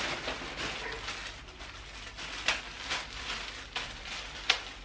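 Clear plastic packaging bags crinkling and rustling as clothes are handled and pulled out of them, with a few sharp crackles.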